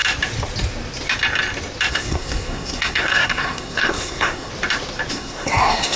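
Metal exhaust stub pipes and their clamps lightly clinking and scraping as they are twisted and pushed onto a motorcycle's header pipes: scattered faint metallic clicks and taps, with a short scrape near the end.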